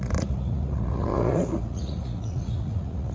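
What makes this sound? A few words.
ambience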